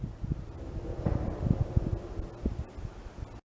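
Wind buffeting the camera's microphone outdoors: an uneven, gusty low rumble with no voice, which cuts off suddenly just before the end.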